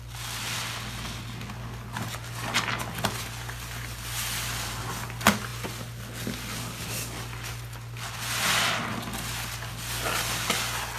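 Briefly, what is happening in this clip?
Soap-soaked sponges squeezed by hand in a basin of thick foamy cleaning-product lather: wet squelching and crackling bubbles, with irregular sharp pops and surges as each squeeze presses the suds out.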